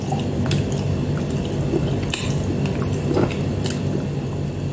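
A person chewing and slurping hot instant noodle soup from a metal spoon, with a few sharp clicks scattered through, over a steady low hum.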